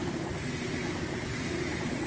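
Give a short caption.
V/Line VLocity diesel multiple unit passing close by at about 140 km/h: a steady loud rush of wheels on rail and underfloor engines.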